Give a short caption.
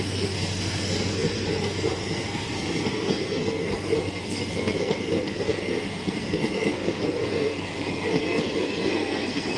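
Diesel locomotive horn sounding two long blasts.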